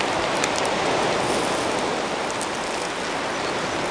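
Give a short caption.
Sea surf washing ashore in a steady rushing hiss that swells and ebbs slowly.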